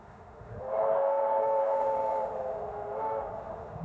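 A train whistle blown once: a long chord of several steady tones lasting about two and a half seconds, starting about a second in. It weakens partway through and swells briefly again just before it stops.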